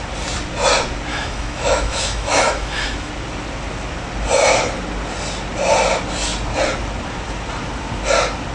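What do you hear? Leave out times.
A man's heavy breathing during a set of kettlebell snatches.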